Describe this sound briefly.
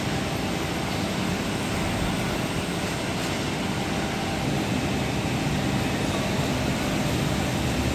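Steady factory-floor machinery noise, an even rumble and hum with a faint held tone in it.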